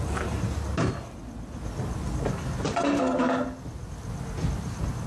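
Handling noise: a single sharp clack about half a second in, then a short voice-like hum a couple of seconds later.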